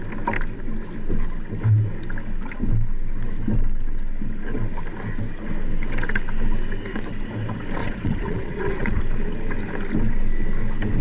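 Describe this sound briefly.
Nelo Vanquish sprint racing kayak underway at race pace: water rushing along the hull with a splash from the paddle blade at each stroke, heard up close from the back deck.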